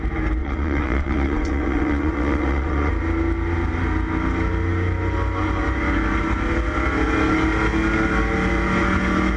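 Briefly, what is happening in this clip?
1989 Ford Taurus SHO's 3.0-litre Yamaha V6 heard from inside the stripped, roll-caged cabin at racing speed, its note repeatedly climbing and dropping as the car accelerates and lifts. A heavy steady rumble of road and wind noise sits beneath it.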